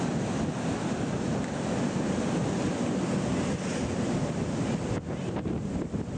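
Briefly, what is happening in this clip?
Strong wind buffeting the microphone, a lot of wind noise over the rush of seas breaking and foaming along a square-rigged sailing ship's hull as it runs before a gale. Steady and loud, with a few brief lulls.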